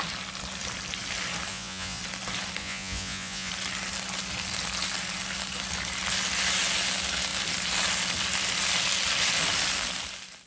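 Chicken pieces sizzling in a hot wok as they are tossed, a steady sizzle that fades out about ten and a half seconds in. A second later comes one short, sharp knock, the loudest sound here.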